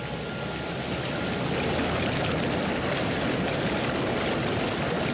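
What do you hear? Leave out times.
Hot tub jets running, the water churning steadily.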